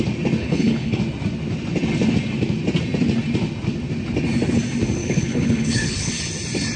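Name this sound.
train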